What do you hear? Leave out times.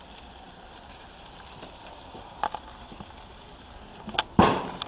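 A few sharp clicks and knocks over a steady hiss.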